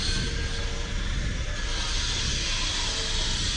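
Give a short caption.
City street ambience.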